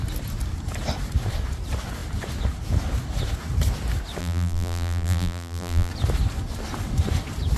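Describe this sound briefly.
Footsteps of a person and a small dog on a concrete sidewalk.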